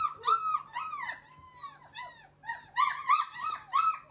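Long-haired German Shepherd puppy whimpering: a quick series of short, high-pitched whines, each rising and falling, about three a second.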